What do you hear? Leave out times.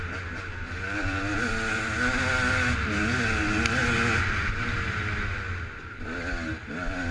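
Enduro dirt bike engine ridden hard through single track, its revs rising and falling constantly as the throttle is worked, with a couple of brief sharp ticks over it.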